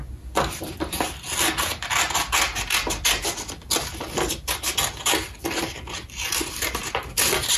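Scissors cutting through a sheet of paper in a run of short, irregular snips.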